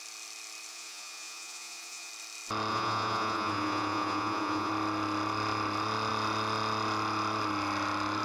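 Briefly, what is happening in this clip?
A Kubota compact tractor's diesel engine runs while its backhoe is worked.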